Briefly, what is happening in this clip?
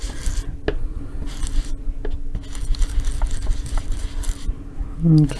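Foam ink blending tool scrubbed over paper, rubbing ink into the page in short strokes: a scratchy scrubbing sound broken by several brief pauses.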